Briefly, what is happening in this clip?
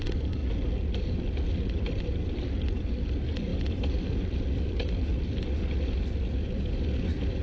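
Steady wind rumble buffeting the microphone of a camera carried along on a moving bicycle, with a few faint ticks.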